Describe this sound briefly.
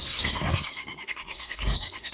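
Small caged finches chirping and singing.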